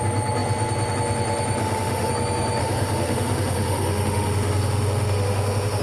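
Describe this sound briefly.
Hoover Logic A3670 washing machine spinning: a steady low hum from the drum, with the motor's whine climbing slowly in pitch as the drum gathers speed.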